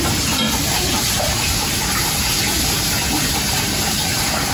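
Steady low hiss of background noise, with one light knock about half a second in.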